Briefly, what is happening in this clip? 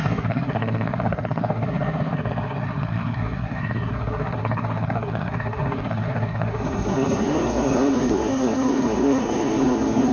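Four-engine turboprop aircraft (C-130 Hercules) running steadily in a series of shots.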